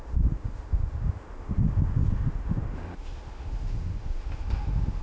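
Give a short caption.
Wind buffeting a handheld camera's microphone.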